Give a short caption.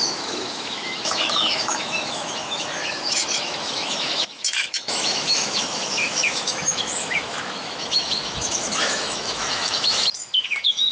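Songbirds singing steadily.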